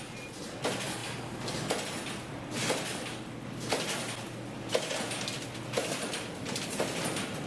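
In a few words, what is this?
wire cutting machine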